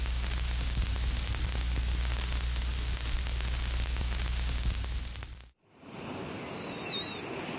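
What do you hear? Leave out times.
Steady hiss over a low hum, dotted with crackling clicks, in the manner of a worn old film soundtrack.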